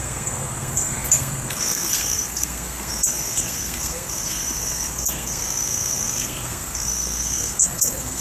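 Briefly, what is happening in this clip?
High-pitched insect trilling, cricket-like, in long runs with short breaks. Over it come sharp clicks and taps, several of them louder than the trilling, as hardened hypertufa pieces and their mold are handled and pulled apart.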